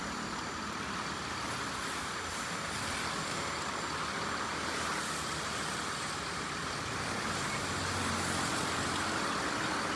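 Hino AK240 bus's front-mounted diesel engine running as the bus pulls forward slowly: a steady engine note that grows a little stronger about seven and a half seconds in.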